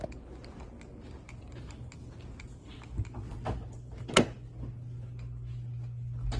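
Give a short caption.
Scattered rustling, crinkling and clicking of handled household objects.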